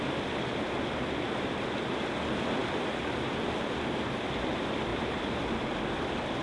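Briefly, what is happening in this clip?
Water pouring over a curved lock overflow weir and churning in the pool below: a steady rushing.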